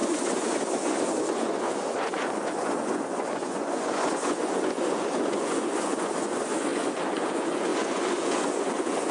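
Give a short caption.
Sled sliding fast down a steep, snowy driveway: a steady, loud scraping, rushing noise of the sled over the snow.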